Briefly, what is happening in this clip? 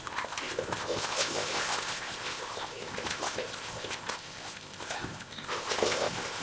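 Water splashing and sloshing in an inflatable pool as children wade and thrash through it, coming in uneven surges.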